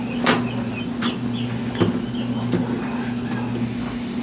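Steady low electrical hum, with a single sharp click a little under half a second in and a few fainter ticks after it.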